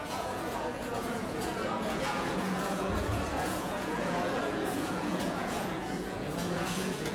ITÜ Architechture bldg survey, Cafeteria
sonic survey of 18 spaces in the Istanbul Technical University Architecture Faculty
6 March 2010